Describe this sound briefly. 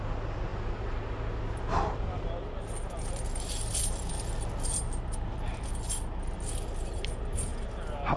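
Steel truck tire chains jingling and clinking as they are handled and laid out on snow, over the steady low hum of the truck's idling diesel engine.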